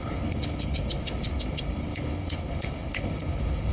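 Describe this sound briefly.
A person clicking their tongue to call chickens.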